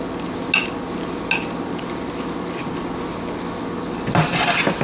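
A knife slicing through a meatloaf and clicking against the plate beneath: two light taps in the first second and a half, then a louder clink with a short clatter about four seconds in.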